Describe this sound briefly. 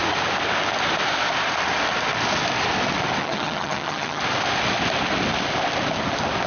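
Many horses' hooves clip-clopping on wet tarmac as a mounted troop of Household Cavalry passes, over a steady hiss of rain.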